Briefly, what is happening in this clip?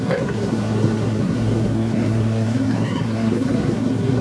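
Motorboat engine running steadily, with water noise around the hull.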